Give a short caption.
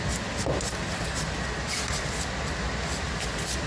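Kitchen knife slicing through a stack of nopal cactus pads held in the hand: a run of small crisp cuts over a low steady hum.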